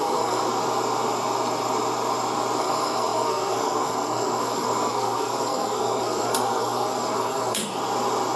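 Gas torch flame burning steadily into a two-brick forge, a constant hiss, while a knife blade heats to hardening temperature. Two sharp clicks near the end, the second louder.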